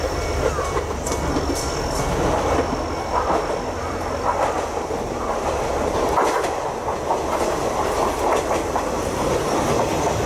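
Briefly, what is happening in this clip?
JR West 105 series electric train running into the station.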